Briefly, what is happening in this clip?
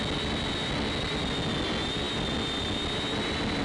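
Small toy quadcopter's motors and propellers whining steadily in flight, heard loud and close through the drone's own onboard camera microphone, the whine shifting slightly in pitch as the throttle changes.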